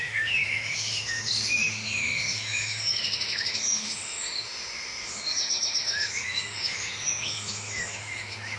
Grauwe Broedersstraat, Diksmuide, Belgium - Birds In The Fields
Recorded onto a Marantz PMD661 with a stereo pair of DPA 4060s